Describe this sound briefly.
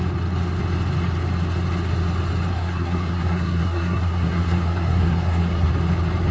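Kubota DC105X combine harvester running steadily as it cuts rice: a constant deep diesel engine hum over the noise of its cutting and threshing gear.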